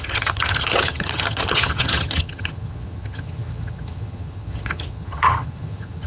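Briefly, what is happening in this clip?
Thin plastic zip bag crinkling as it is squeezed and handled to push slime out.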